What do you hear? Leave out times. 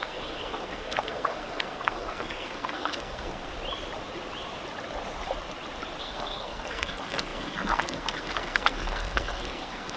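Shallow rocky stream babbling steadily, with scattered small clicks and splashes.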